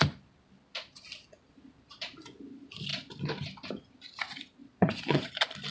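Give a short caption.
Hands handling Yu-Gi-Oh trading cards: short irregular bursts of rustling and a few sharp clicks.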